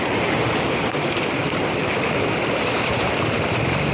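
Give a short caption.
Fast-flowing muddy floodwater rushing and churning past a riverbank.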